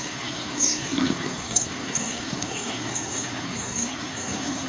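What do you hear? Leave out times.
Small songbirds chirping through a window, with many short, high down-slurred chirps and whistles throughout. A few sharp clicks of small steel firearm parts being handled.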